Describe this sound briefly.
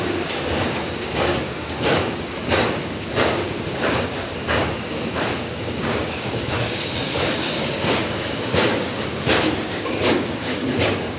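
Electric locomotive hauling a long train of loaded car-carrier wagons slowly past, growing louder as it comes near.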